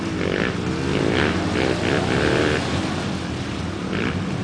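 Off-road 4x4 engines running at idle, with an engine revving up and down between about half a second and three seconds in.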